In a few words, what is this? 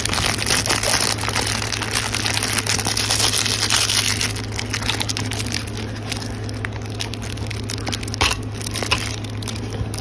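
shrink wrap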